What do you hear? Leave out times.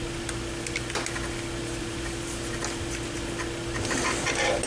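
Small metal parts and a screwdriver clinking and tapping against the turntable motor's housing during hand work.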